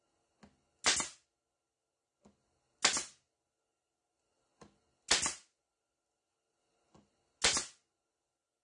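Pneumatic brad nailer firing four times, about every two seconds, driving brad nails through a thin particle-board piece into a cedar frame; each sharp shot is preceded by a faint click about half a second before.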